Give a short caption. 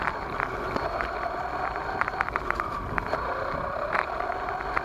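RC monster truck's motor whining, its pitch rising and falling with the throttle, over the rumble of the tyres on dirt, with scattered sharp clicks and knocks from the truck bouncing over the ground. Heard from a camera mounted on the truck itself.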